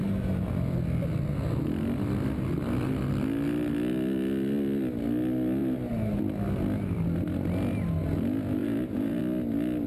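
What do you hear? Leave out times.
Yamaha Warrior 350 ATV's single-cylinder four-stroke engine, heard close from the quad itself, racing at full throttle.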